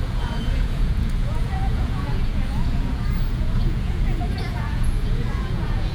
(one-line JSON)
{"title": "兒二環保公園, Luzhu Dist., Taoyuan City - in the Park", "date": "2017-08-01 16:25:00", "description": "in the Park, Old man and child, Footsteps, traffic sound", "latitude": "25.02", "longitude": "121.26", "altitude": "73", "timezone": "Asia/Taipei"}